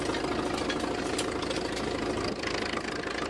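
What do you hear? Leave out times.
Case 40-72 tractor's large four-cylinder valve-in-head engine running steadily under load while pulling an eight-bottom plow.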